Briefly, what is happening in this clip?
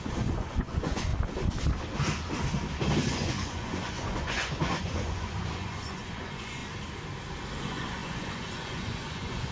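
Passenger train wheels clattering over rail joints, heard from the open doorway of the moving coach.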